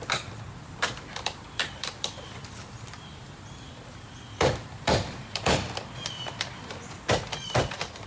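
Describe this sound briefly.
Scattered sharp clicks and knocks at an uneven pace, the sound of hands working stiff panel pieces loose and back into place, with a few louder knocks in clusters.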